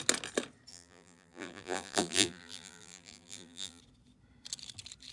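1:64 die-cast metal toy trucks clinking and clattering against one another and against fingers as they are picked up and turned over, in three short spells: near the start, about two seconds in, and near the end.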